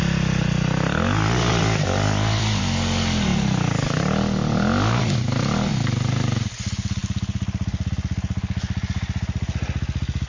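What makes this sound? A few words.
dirt bike engine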